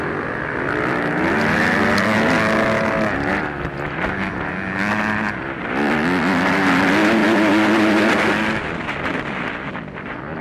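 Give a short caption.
Motocross motorcycle engine heard through the bike's onboard camera, racing on a dirt track. It revs up and drops back several times as the rider accelerates, shifts and backs off for corners, over a constant rush of noise.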